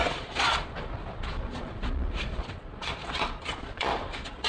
kleine stadtbaustelle im fussgängerzentrum, morgens
soundmap nrw:
topographic field recordings, social ambiences
mittelstrasse, fussgängerzone